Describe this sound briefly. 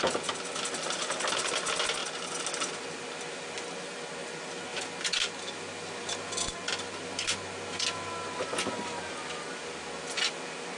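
Scattered clicks, taps and light clatter of hands handling a printer's heated-bed build plate and small screws and parts on a table, with rustling in places, over a faint steady hum.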